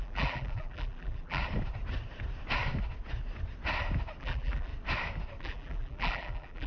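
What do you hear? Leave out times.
A person running.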